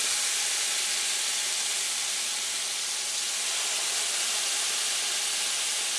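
Marinated venison backstrap pieces frying in hot butter in a skillet: a loud, steady sizzle as more pieces are laid into the pan, which the cook calls a little too hot.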